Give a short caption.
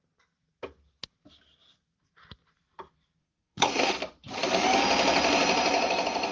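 Pfaff 294 sewing machine: a few scattered clicks as a dial on the machine is turned.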